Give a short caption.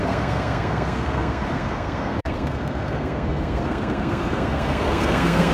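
Steady road traffic noise beside a street.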